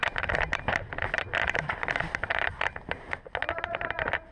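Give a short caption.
Airsoft guns firing in an indoor arena.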